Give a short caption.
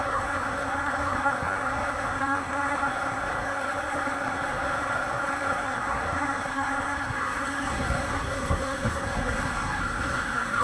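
Multirotor drone's electric motors and propellers whining steadily.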